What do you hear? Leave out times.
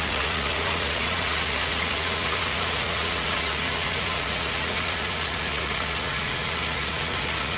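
Yanmar tractor's diesel engine running steadily as it pulls a harrow through flooded paddy mud, slowly growing fainter as it moves away.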